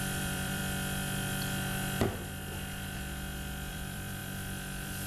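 A small airbrush makeup compressor running steadily with a hum and a hiss of air while water is flushed through the airbrush to clean it. A sharp click comes about two seconds in, after which the hiss eases until near the end.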